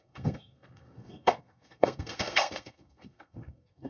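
Kitchen handling noises: a steel pan and food packets moved about on the counter, a run of irregular knocks, clicks and rustles.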